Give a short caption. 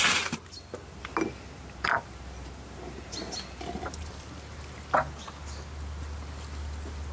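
Cookware and utensils clinking and knocking during food preparation, in scattered single strikes.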